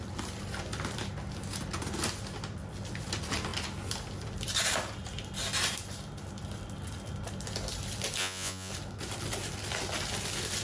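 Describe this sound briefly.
Gift wrapping paper and a letter being handled and unwrapped: scattered rustling and crinkling.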